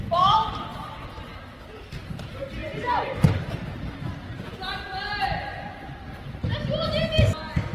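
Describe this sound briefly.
Soccer ball kicked on artificial turf in a large hall.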